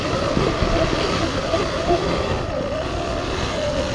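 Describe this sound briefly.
Motorcycle engine running under way, its pitch wavering up and down, over wind and rumble.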